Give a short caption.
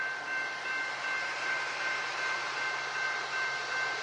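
Norfolk Southern GE ES40DC diesel locomotive approaching.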